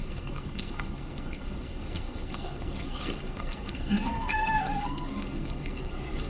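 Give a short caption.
Two cats eating wet cat food from a plastic bowl: faint, scattered chewing and licking clicks.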